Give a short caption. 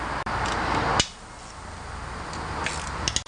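Small bolts being undone from a plastic engine grill screen with a hand tool: a few faint metal clicks and clinks over a steady hiss.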